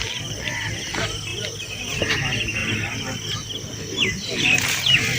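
Insects, cricket-like, trilling steadily in fast, even pulses, with a few short chirps over them near the start and about four and a half seconds in.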